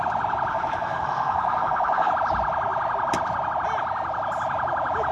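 A loud, steady alarm tone pulsing very rapidly at one unchanging pitch, with a single sharp click about three seconds in.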